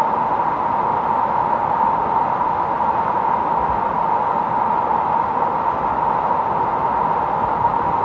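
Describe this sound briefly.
Tall mountain waterfall plunging onto rocks, with the stream below cascading over boulders: a steady, unbroken rush of water.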